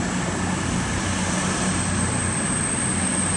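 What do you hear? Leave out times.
Diesel train engine running, a low drone that shifts in pitch a few times.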